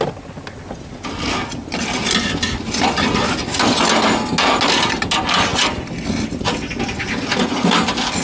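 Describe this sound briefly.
Plastic wrapping crinkling and rustling as a shrink-wrapped bundle of compressed sawdust firewood logs is handled and opened, with light knocks and taps throughout.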